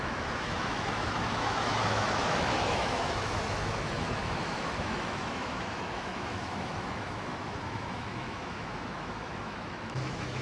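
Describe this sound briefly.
Street traffic: cars passing on a road.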